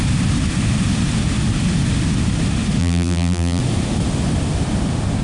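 Heavy storm surf from a distant hurricane's swell, breaking continuously in a steady roar with a strong, churning low rumble.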